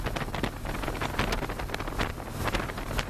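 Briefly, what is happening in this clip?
Heavy wind buffeting the microphone on a motorcycle at highway speed, over the low steady drone of a Harley-Davidson engine.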